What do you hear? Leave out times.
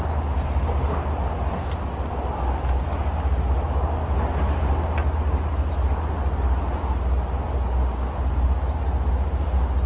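Small birds chirping and twittering in short repeated calls over a steady low rumble of wind on the microphone.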